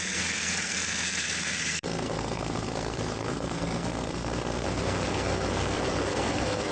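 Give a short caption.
Daimler-Benz DB 605 inverted V12 aero engine running steadily on a test stand.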